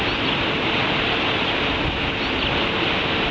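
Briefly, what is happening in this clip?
Steady hiss of outdoor background noise at a bald eagle nest, with a faint steady hum underneath.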